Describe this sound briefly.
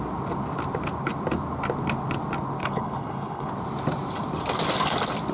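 Fantail pigeons cooing, with light splashes and clicks.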